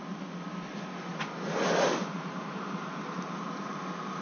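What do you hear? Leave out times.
Fleece liners being handled and stuffed into a storage bin.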